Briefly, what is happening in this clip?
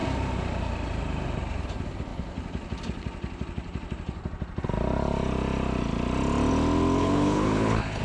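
A tuned 125cc motorcycle engine with modified intake and exhaust and advanced ignition, heard from the rider's seat while riding.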